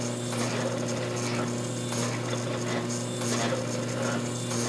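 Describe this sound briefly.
Forging press running with a steady electric hum while its dies slowly squeeze a red-hot wootz steel ingot, with scattered sharp cracks and clicks through the hum.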